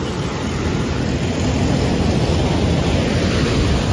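Steady beach ambience: an even rushing noise, heaviest in the low end, of wind and surf with no distinct events.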